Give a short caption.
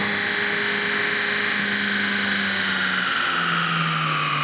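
A 2.3-litre turbocharged four-cylinder Ford Mustang EcoBoost engine with its stock intake, run on a chassis dyno.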